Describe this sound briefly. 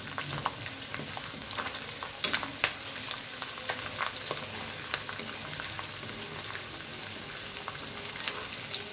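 Garlic sizzling in hot oil in a metal kadai, stirred with a metal ladle that scrapes and clicks against the pan. There is a steady hiss of frying.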